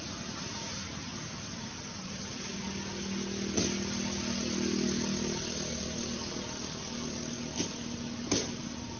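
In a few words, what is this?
vehicle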